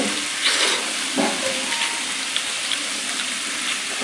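Meat sizzling on a hot grill, a steady sizzle, with a few sharp clicks of metal utensils against dishes.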